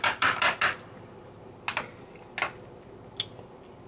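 Metal spoon scooping into a coconut cream pie and clicking against its dish: a quick run of about seven clicks in the first second, then three lone clicks spread over the next two and a half seconds.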